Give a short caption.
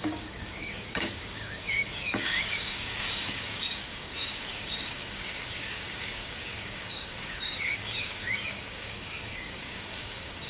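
Nature sound track of birds chirping over a steady high insect and cricket hiss.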